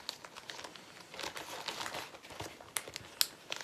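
Plastic Ziploc bags crinkling as they are handled, with a small bag of kit supplies being put into a quart-size Ziploc bag: an irregular run of crackles and ticks.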